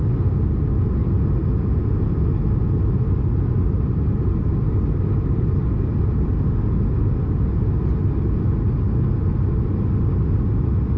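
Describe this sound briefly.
Steady low rumble of cabin noise inside an Airbus A220 in flight, from airflow and its Pratt & Whitney PW1500G geared turbofan engines.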